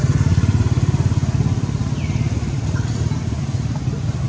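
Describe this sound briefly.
A small engine running steadily with a fast low pulse, slowly growing a little quieter.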